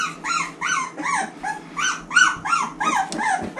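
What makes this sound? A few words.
puppy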